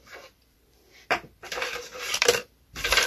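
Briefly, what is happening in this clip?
Small doll toys and doll furniture being handled and moved about: a string of short, irregular rustles, scrapes and light clicks.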